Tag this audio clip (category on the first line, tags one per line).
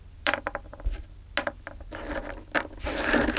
Sound effects > Objects / House appliances
cooking
nuts
slice
food